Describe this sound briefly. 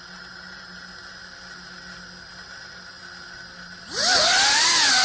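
FPV quadcopter's brushless motors and propellers.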